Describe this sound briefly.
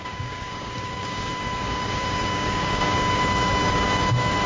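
Steady high electrical whine with hiss, growing gradually louder through the pause.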